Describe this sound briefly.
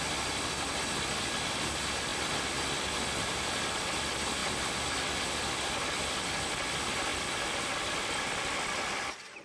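Ryobi ONE+ HP brushless 18 V impact driver hammering continuously at full trigger against heavily torqued nuts, trying to break them loose.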